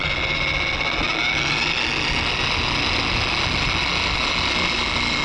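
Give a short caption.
Bauer dual-action polisher running with its pad on the RV's front cap, buffing in wax.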